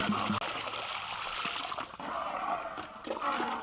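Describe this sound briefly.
Liquid pouring and splashing into a large wok of sauce in several separate pours.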